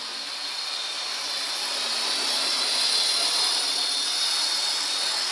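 OO gauge model train, a diesel locomotive hauling four coaches, running on the track: a steady whirring rumble of motor and wheels on rails that grows louder over the first few seconds as it comes near.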